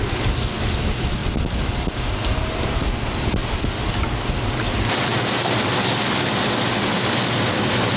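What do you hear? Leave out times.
Hotteok frying in oil on a griddle: a steady sizzle with a few clicks of utensils over a low steady hum.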